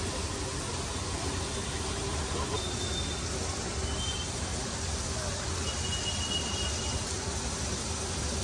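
Steady street background noise: a constant low rumble with a hiss over it and faint voices, typical of roadside traffic.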